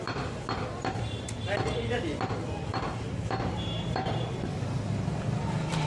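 Butcher's cleaver chopping goat meat on a wooden log chopping block: about nine sharp chops at an uneven pace of roughly two a second, stopping about four and a half seconds in.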